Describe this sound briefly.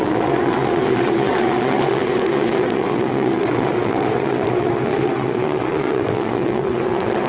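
Several dirt-track race cars' V8 engines running together around the track, a steady blend of engine tones without hard revving or big changes in pitch.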